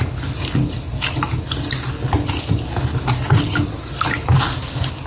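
A spoon stirring a cornmeal-and-cold-water slurry in a plastic tub, making faint, irregular wet clicks and scrapes.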